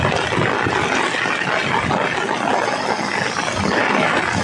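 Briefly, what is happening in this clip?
Heavy rain falling on a paved road: a steady hiss of dense drops, with many small sharp ticks through it.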